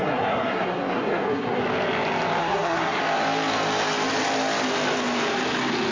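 A pack of IMCA stock cars racing, several V8 engines running hard together in a loud, steady, layered drone. Near the end one engine note drops in pitch.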